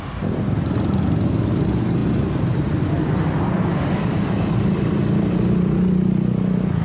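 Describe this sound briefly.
Street traffic fading in: several vehicles pass one after another, each swelling and fading, over a steady low engine hum.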